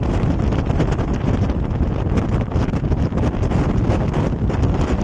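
Steady wind buffeting the microphone aboard a small boat under way, over a constant rush of boat and water noise.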